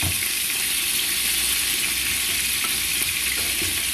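Seared chicken pieces sizzling in hot oil in a frying pan: a steady frying hiss.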